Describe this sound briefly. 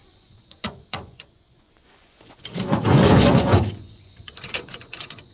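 Steel-framed game cart being handled and shifted in a pickup bed: scattered clicks and rattles of the metal frame and wheels.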